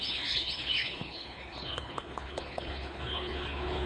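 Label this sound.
parakeet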